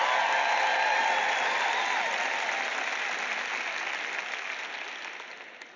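Large audience applauding, the clapping steady at first and then fading away over the last few seconds.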